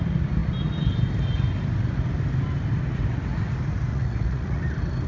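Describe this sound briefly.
Steady low rumble of road and wind noise from riding through town traffic.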